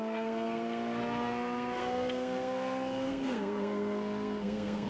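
Honda Civic EP3 Type R's 2.0-litre four-cylinder VTEC engine, fitted with aftermarket headers, exhaust and intake, pulling hard at full throttle, heard from inside the cabin. Its pitch climbs slowly through the revs until an upshift drops it about three and a half seconds in, and then it pulls again.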